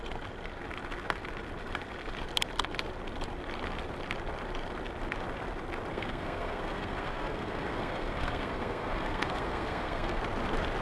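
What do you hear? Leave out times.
Heavy wind buffeting on an action camera's microphone during a fast bicycle ride, mixed with tyre rumble on asphalt.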